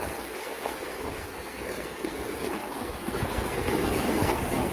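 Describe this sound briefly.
Small sea waves washing and lapping over shoreline rocks, with wind rumbling on the microphone.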